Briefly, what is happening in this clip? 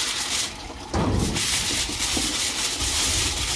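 Aluminium foil crinkling as hands fold and press it up around a piece of meat.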